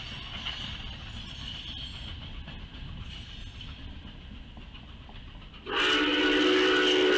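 Steam whistle of Nickel Plate Road 765 blowing one loud, steady chord of about two seconds, starting about five and a half seconds in and cutting off sharply near the end. Before the blast there is a steady rumble and hiss.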